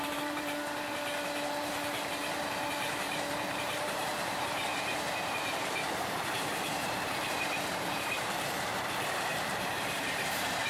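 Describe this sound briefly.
Indian Railways WAP-4 electric locomotive hauling an express at high speed, sounding one long continuous horn blast as it approaches.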